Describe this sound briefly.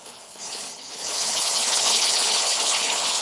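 Firework pinwheel on top of a Sky Pioneer Jungle Cruise fountain burning, a steady high hiss of its spark spray.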